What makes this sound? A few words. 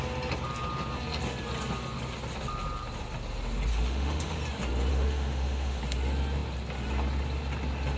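motor grader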